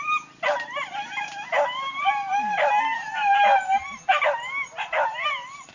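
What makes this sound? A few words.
dog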